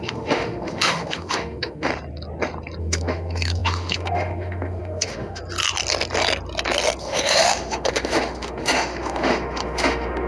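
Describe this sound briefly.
Close-miked biting, crunching and chewing of crispy fried snacks, bite after bite, with repeated sharp crunches.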